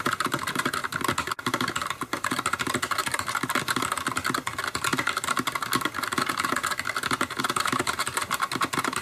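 Fast two-handed typing on a NuPhy Air75 aluminium-framed low-profile mechanical keyboard with Gateron Low-Profile Red linear switches: a steady, rapid run of soft key clacks.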